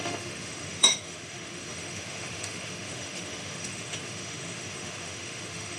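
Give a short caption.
Steady sizzling of food frying in a pan on the stove.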